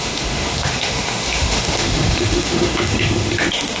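Corn pakoras deep-frying in hot oil in a kadhai: a steady sizzle with scattered small pops and crackles.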